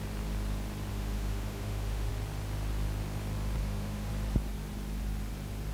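Steady low electrical hum with hiss on an old analogue video tape soundtrack, with a single short click about four and a half seconds in.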